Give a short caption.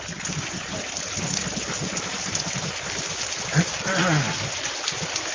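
Heavy rain pouring onto a paved road and wet ground, a steady dense hiss.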